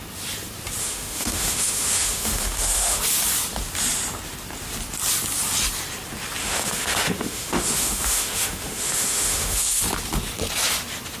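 Soft, irregular rustling and scuffing close to the microphone, with a few sharp clicks about seven and a half and nine and a half seconds in.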